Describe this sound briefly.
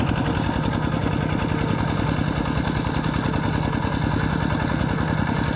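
Kubota RT120 walking tractor's single-cylinder diesel engine chugging with rapid, even exhaust beats as it drags its cage wheels through deep paddy mud.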